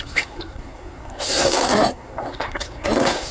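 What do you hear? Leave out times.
Close-up eating sounds: a person chewing thick noodles with crunchy bites and wet mouth clicks.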